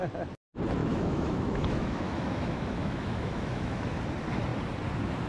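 Steady noise of ocean surf breaking, with wind on the microphone.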